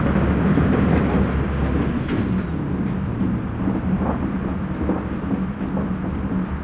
VEHMisc recycling truck collecting recyclables tk SASSMKH8020
A truck arrives to pick up the garbage/recycling. It empties the bins and then drives away.
Microphones: Sennheiser MKH 8020 in SASS
Recorder: Sound Devices 702t